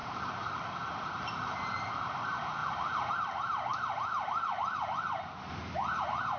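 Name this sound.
siren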